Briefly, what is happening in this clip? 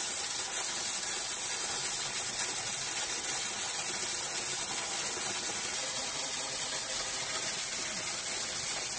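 Steady rushing of a waterfall, an even hiss with no pauses.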